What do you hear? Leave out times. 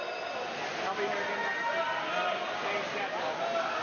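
Swim-meet crowd and teammates shouting and cheering, many voices at once, echoing in an indoor pool hall.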